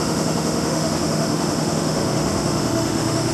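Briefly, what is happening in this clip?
Caterpillar 3046 six-cylinder diesel engine running on a test stand.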